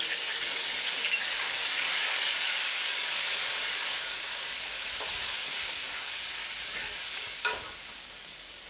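Hot oil sizzling loudly in an iron karahi as food goes in. The sizzle starts suddenly and slowly eases while a metal spoon stirs. There is one sharp clank of the spoon against the pot about seven and a half seconds in.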